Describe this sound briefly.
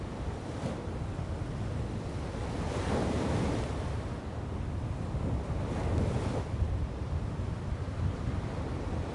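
Sea waves breaking and washing up the shore.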